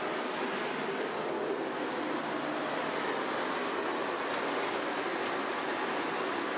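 Wet brick-sanding machine running steadily, its wheels and conveyor grinding with water spraying onto them, a loud, even mechanical noise throughout.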